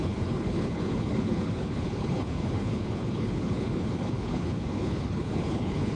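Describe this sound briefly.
Steady cabin roar inside a Boeing 737-800 on its descent, engine and airflow noise heaviest in the low end and unchanging in level.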